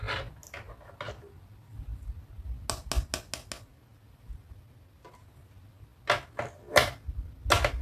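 Plastic clicks and clacks from a pink toy cash register being handled by hand: a few taps early, a quick run of about five clicks about two and a half seconds in, then several louder clacks in the last third.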